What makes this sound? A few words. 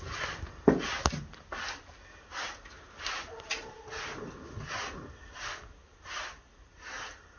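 stick scratching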